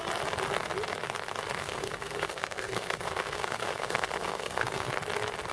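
Steady rain falling, an even hiss of many fine drop ticks close to the microphone, with faint distant voices now and then.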